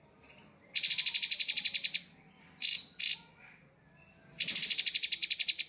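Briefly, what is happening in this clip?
Caged drongo (srigunting) singing loudly: short whistled notes and chips broken by gaps.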